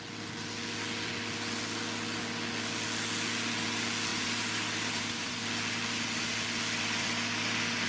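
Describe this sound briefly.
Fiat 180-90 tractor's diesel engine running steadily under load, pulling a reversible plough through stubble.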